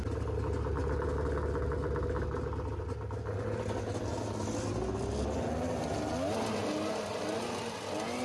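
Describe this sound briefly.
2000 Arctic Cat ZRT 600 snowmobile's two-stroke triple being warmed up after a cold start.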